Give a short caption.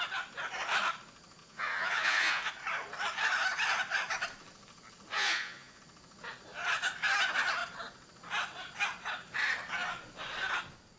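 Macaw squawking: loud, harsh calls in several bouts with short pauses between them.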